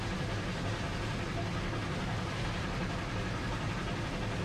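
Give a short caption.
Steam locomotive 3801 running at speed, heard from on board: a steady, loud din of wheels on rail and running gear.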